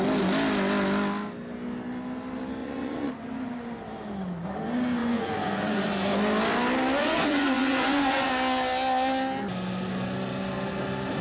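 Rally car engines revving hard, the pitch climbing and then dropping sharply several times as they change gear and brake and accelerate on a dirt stage. About nine and a half seconds in, a steadier, level engine note takes over.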